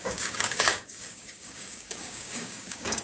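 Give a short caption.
A whole cauliflower being broken apart by hand on a plastic cutting board.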